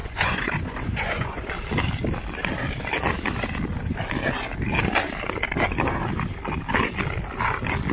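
Ice skate blades scraping and gliding on clear lake ice, with scrapes coming stride after stride about once a second over a constant low rumble.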